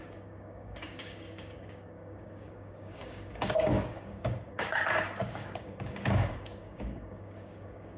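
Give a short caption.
Metal coffee capsules clicking and knocking as they are dropped one after another into a capsule dispenser tube.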